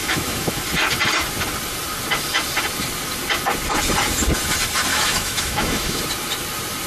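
Small clicks, taps and rustling of hands and a pick working wire connectors on a 3D printer's main board. A cluster of clicks about half a second in and the loudest click about three and a half seconds in.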